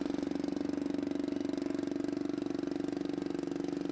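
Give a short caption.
Riding lawn tractor's engine running steadily through a homemade multi-pipe exhaust as the mower drives across the lawn.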